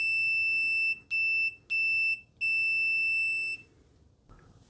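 MUSTOOL MDS9208 multimeter's continuity beeper sounding as the test leads make contact. It is one steady, high-pitched, super loud tone that breaks into four beeps: a long one, two short ones, then another long one ending near four seconds in.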